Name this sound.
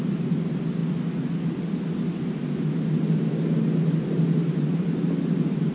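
motor hum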